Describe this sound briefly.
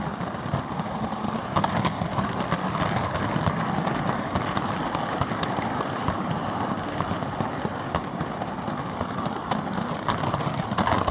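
Märklin H0 model train running on metal M-track: a steady whirr from the locomotive's electric motor and rolling wheels, with frequent irregular clicks as the wheels pass over rail joints and points.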